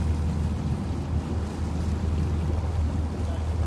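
2002 Regal 4120 Commodore cruiser running under way: a steady low engine drone, with water rushing along the hull and wind on the microphone.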